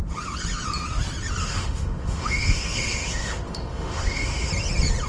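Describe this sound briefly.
Daiwa Freams spinning reel cranked in four short spurts with brief pauses between, a stepped jig retrieve. Each spurt is a whir that rises in pitch as the rotor spins up and falls as it stops.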